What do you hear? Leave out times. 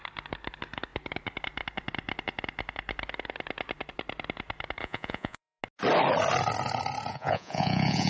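White stork clattering its bill: a long, even rattle of rapid clacks.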